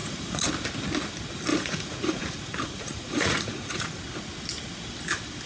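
Lay's potato chips being bitten and chewed: a handful of short, crisp crunches spread over the seconds, the loudest about three seconds in.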